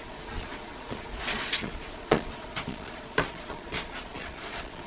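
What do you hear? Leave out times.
Dried baby sardines being stirred in a dry pan: light, scattered clicks and taps.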